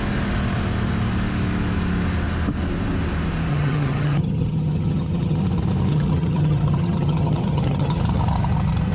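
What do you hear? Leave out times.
Boosted engine of an S10 drag truck accelerating, its pitch climbing in several rises with drops between them.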